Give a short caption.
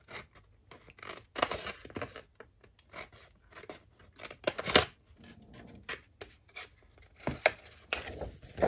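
Scissors cutting through a sheet of 12x12 scrapbook paper in short, irregular snips, with pauses between the cuts.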